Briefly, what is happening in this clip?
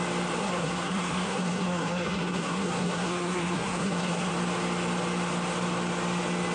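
Paint-spraying equipment running.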